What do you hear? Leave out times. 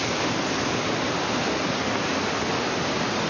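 Smoo Cave's waterfall.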